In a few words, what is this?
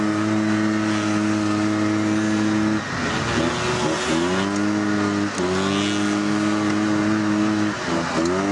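buggy engine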